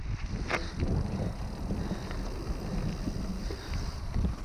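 Mountain bike riding a rough, rocky trail: wind buffeting the camera microphone over the rumble of the tyres, with a couple of sharp knocks from the bike in the first second.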